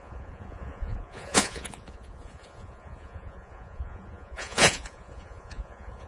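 Plastic snack-chip bags crinkling as they are pressed, with two short, sharp crackles about three seconds apart and a few faint rustles between them.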